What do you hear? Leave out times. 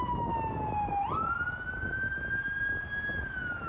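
Fire apparatus siren on wail.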